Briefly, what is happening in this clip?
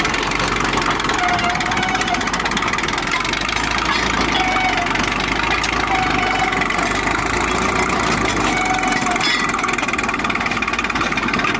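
Old crawler bulldozer's engine running steadily as the machine drives along on its tracks.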